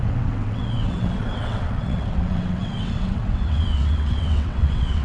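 A bird repeating short high chirps, about two a second, starting about half a second in, over the low steady hum of a motor vehicle.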